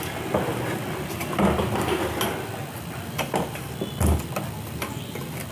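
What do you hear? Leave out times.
Clicks and knocks from a CRT television's main circuit board and its metal-shielded parts being handled and set back in the set.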